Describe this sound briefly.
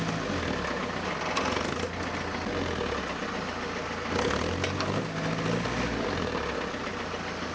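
Tow vehicle's engine running under load as it pulls a dead Land Rover Series 3 on a tow strap.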